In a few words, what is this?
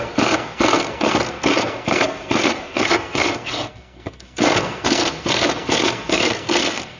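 impact wrench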